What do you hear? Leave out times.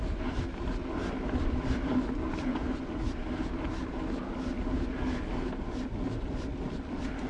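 Mountain bike being ridden along a dirt trail.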